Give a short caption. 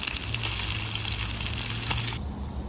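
Road traffic on a busy roundabout: a continuous hiss of tyres.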